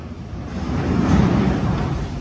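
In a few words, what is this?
elevator door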